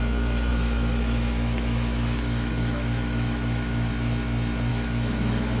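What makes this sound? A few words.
hum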